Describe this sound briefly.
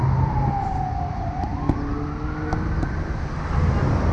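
Emergency-vehicle siren wailing.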